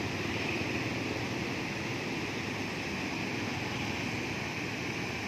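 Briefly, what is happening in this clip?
Water pouring over a low weir spillway and churning over the rocks below: a steady rushing noise.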